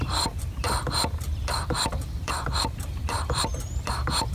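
Quick, irregular sharp ticks and spits, several a second, from the coolant degas bottle and its pressure cap on a GM 6.5 diesel as the upper radiator hose is squeezed, over a steady low hum. The cooling system is not holding pressure: air and coolant escape past the cap instead of building pressure in the hose.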